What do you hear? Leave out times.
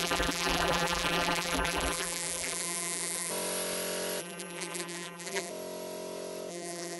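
Loud spray-cleaning tool hissing as it blasts an engine block, in two long bursts.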